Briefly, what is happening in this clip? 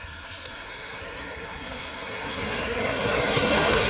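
PKP Intercity passenger train passing over a level crossing.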